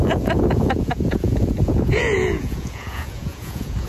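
A woman laughing in short bursts, ending in one falling vocal sound about two seconds in, over wind rumbling on the microphone.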